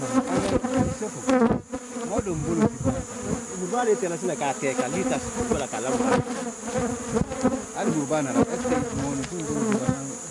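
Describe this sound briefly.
Many honeybees buzzing close around the microphone, agitated by the harvest of their traditional grass-wrapped basket hive. The buzzes overlap, each one rising and falling in pitch as a bee flies past.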